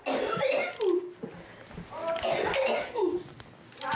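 A person coughing in two bouts, about two seconds apart.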